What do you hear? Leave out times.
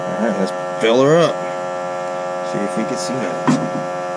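Smoke machine's air pump humming steadily as it pushes smoke into the 1.4L Ecotec's intake to find a vacuum leak.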